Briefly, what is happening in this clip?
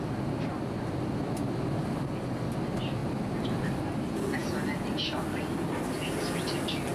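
Airbus A380 cabin noise in flight: a loud, steady low rumble of engines and airflow, with a few faint clicks here and there.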